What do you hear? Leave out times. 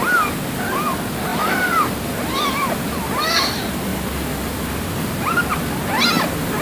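Newborn kittens mewing, a dozen or so short, high-pitched cries, while they are rubbed dry with a towel.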